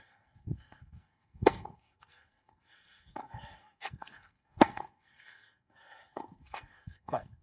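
Tennis ball struck back and forth in a rally by a racket freshly strung with Kirschbaum Flash 1.25 mm string: sharp pops of ball on strings, the two loudest about one and a half and four and a half seconds in and another just before the end, with fainter knocks between.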